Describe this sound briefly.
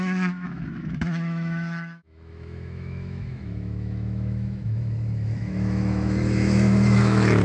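Cross-country rally cars racing on dirt tracks, in three cut-together passes. First an engine revs up and shifts through the gears.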